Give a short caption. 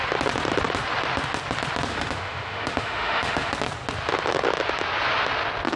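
Japanese starmine barrage of aerial firework shells bursting in rapid succession, a dense, irregular stream of sharp bangs with many overlapping at once.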